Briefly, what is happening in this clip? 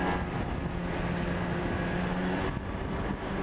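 Snowmobile engine running steadily under way along a trail, its note shifting a little with the throttle.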